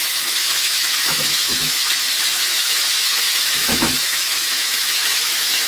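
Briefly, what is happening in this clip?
Pork shoulder steaks sizzling steadily as they fry in hot olive oil in a frying pan, with a few brief knocks.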